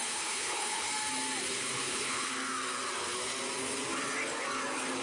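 A pack of racing Vespa scooters' two-stroke engines running together at high revs, a dense steady buzz that cuts off abruptly at the end.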